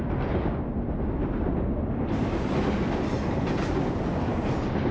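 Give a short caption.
Intermodal freight train's double-stack container cars and trailer-carrying flatcars rolling past, a loud steady rumble of steel wheels on rail with wheels clicking over the rail joints.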